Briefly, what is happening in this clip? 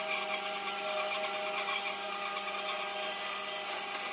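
Bandsaw running and cutting through a wooden block: a steady motor hum under the rasp of the blade in the wood.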